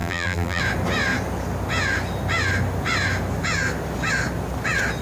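A bird calling over and over: about a dozen short calls, each falling in pitch, two or three a second, with a brief pause about half a second in.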